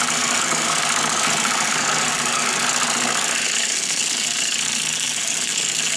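Homemade two-solenoid electric model engine running steadily on a 12-volt battery: the solenoid plungers, cam-worked make-and-break switches and flywheel give an even mechanical running sound. Its tone shifts slightly about three and a half seconds in, as the engine is lifted by hand.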